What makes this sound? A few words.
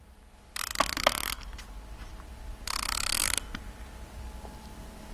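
mechanism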